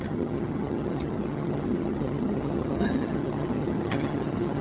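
A steady mechanical rumble from some running machine, with a few short, light clicks as parts are handled around the air compressor.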